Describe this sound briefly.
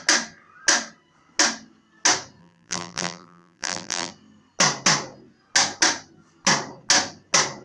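Toddler beating a child's toy drum kit with sticks.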